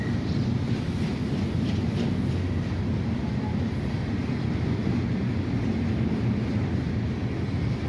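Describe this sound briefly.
Freight train of empty open-top hopper cars rolling past, a steady loud rumble of wheels on rail.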